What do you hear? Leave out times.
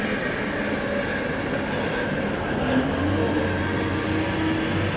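Steady machinery rumble of the cruise ship AIDAblu during port manoeuvring.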